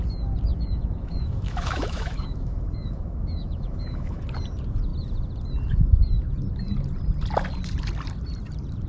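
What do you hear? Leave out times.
A small fish splashing at the water's surface as it is played on a fly line.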